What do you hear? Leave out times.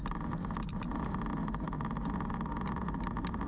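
Jet boat engine running under way, its pitch shifting up and down several times, with frequent sharp clicks over it.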